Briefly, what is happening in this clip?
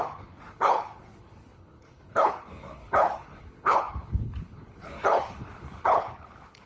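A dog barking over and over, in quick runs of two to four barks with short pauses between them.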